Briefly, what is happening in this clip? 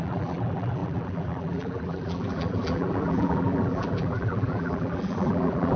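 Steady low outdoor rumble, with faint scattered clicks.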